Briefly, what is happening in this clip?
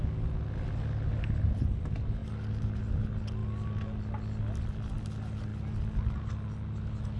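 A steady low motor drone made of several even pitches, running at a constant speed.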